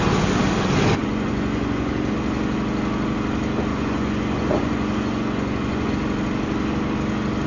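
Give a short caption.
Norwood LumberPro HD36 band sawmill cutting cedar.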